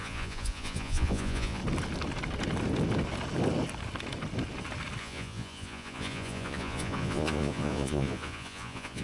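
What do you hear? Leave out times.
Mountain bike tyres rolling fast downhill over loose gravel and dirt trail: a steady crunching rush, with scattered clicks and knocks as the bike runs over bumps. Wind rumble on the microphone swells at times.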